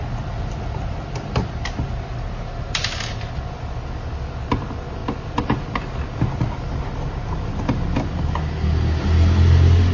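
Small clicks and taps of a hand screwdriver working screws out of the plastic cover of a copier fuser unit, with plastic parts knocking under the hands. A dull low rumble comes near the end.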